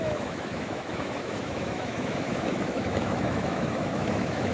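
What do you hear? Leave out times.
Sea surf.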